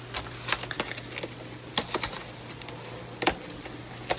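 Paper banknotes being handled and shuffled in and out of clear plastic binder envelopes: faint, scattered light clicks and rustles, with a low steady hum underneath.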